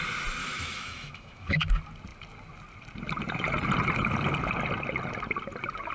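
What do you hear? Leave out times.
Scuba regulator breathing heard underwater.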